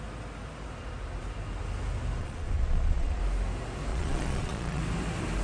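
Sunhouse induction cooktop running under a steel pot: a steady low hum with fan-like hiss, swelling louder about two and a half seconds in.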